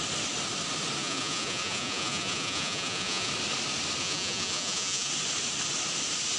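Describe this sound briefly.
Steady, loud roar of a waterfall: white water pouring and churning over rocks, heard close up.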